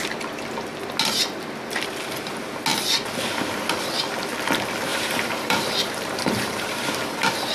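A metal ladle scooping simmering soy-based broth and pouring it back over tuna collar in a metal pot, with sharp clinks of the ladle against the pot every second or so over the bubbling of the broth as it reduces.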